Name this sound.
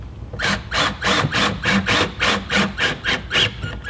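cordless drill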